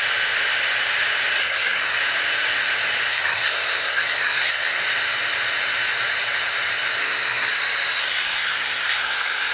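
HO-scale model diesel locomotives running along the layout track, with a steady hiss and a high thin whine. The whine drops in pitch over the last couple of seconds as the train slows to a stop.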